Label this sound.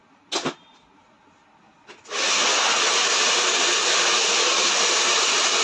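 hair dryer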